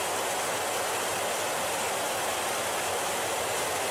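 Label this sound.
jet aircraft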